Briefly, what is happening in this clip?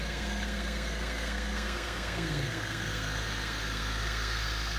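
Shop vacuum running steadily while its flat nozzle sucks metal chips off a milling machine's vise, the pitch of the airflow sliding up and down again and again as the nozzle moves.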